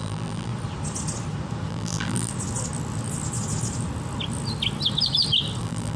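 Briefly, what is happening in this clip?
Hummingbird chattering.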